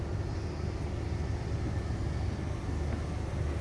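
Steady low rumble of a boat's engine running.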